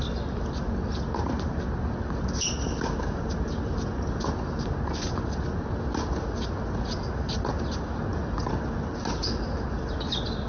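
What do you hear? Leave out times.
Tennis rally on a hard court.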